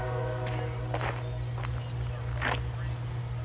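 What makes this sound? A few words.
train horn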